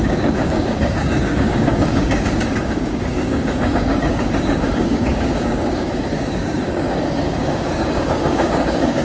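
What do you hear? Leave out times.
Freight cars of a mixed manifest train rolling past close by: a steady rumble of steel wheels on rail with a rapid clickety-clack of wheels over rail joints, swelling and easing as each car goes by.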